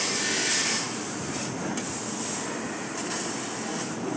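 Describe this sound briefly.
2 kW CNC laser cutter cutting 3 mm mild steel: a steady high hiss from the cutting head.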